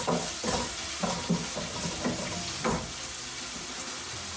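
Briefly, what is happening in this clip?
Sliced onion, capsicum and chillies sizzling in hot oil in a nonstick pan while a wooden spatula stirs them: a steady sizzle broken by frequent scraping knocks of the spatula against the pan.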